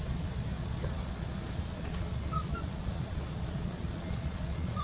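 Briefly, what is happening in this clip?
Steady high-pitched drone of insects over a low rumble.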